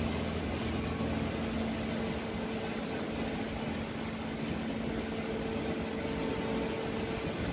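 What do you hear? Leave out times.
Steady mechanical hum, engine-like, with a faint sustained whine running through it.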